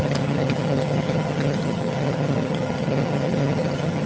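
A steady low hum, with a few faint clicks of a plastic snack tray as fingers pry a stuck slice of cheese out of its compartment.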